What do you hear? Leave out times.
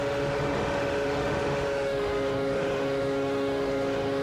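Electric motor and propeller of a Hobbyking SkyEye FPV plane running at steady throttle in flight: a loud, steady multi-toned whine over rushing air noise.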